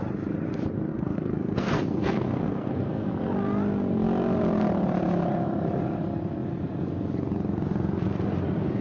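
Big motorcycle running on the move, a loud, steady low engine and road noise, with two sharp clicks about one and a half seconds in.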